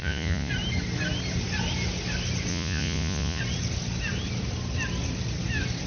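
Birds chirping: many short chirps, several a second and sliding in pitch, over a steady low rumble.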